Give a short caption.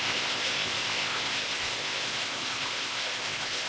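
Waterfall rushing steadily, a constant even hiss of water splashing over rock into a creek pool.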